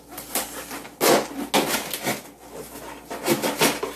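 Cardboard shipping box being opened by hand: a string of short scraping and ripping noises as the packing tape is pulled at and the cardboard rubs, the loudest about a second in.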